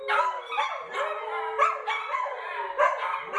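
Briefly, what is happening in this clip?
Several small dogs howling together in overlapping, wavering pitches.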